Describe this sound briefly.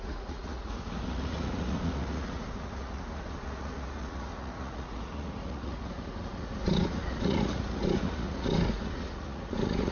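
2002 Polaris Sportsman 700 ATV's twin-cylinder engine running at a low, steady idle that swells a little now and then.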